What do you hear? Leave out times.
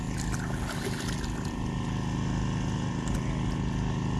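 A small engine running steadily.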